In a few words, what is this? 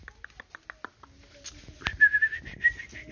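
whistling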